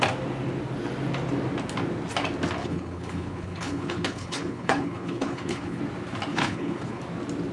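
Irregular small clicks and taps of plastic and metal as a laptop motherboard is handled and worked loose from its plastic base, about a dozen over several seconds, with a steady low hum beneath.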